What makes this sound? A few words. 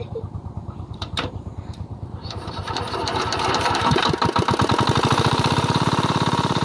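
water pump engine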